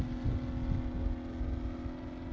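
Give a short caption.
Saito FG-60R3 three-cylinder gasoline radial engine on a giant-scale P-47 Thunderbolt RC model flying past.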